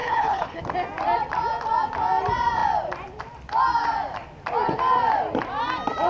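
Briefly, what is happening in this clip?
Softball teammates chanting and cheering from the dugout, many high-pitched girls' voices overlapping.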